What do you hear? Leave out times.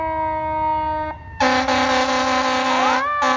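Fire engine's siren winding down in a long, slow fall of pitch.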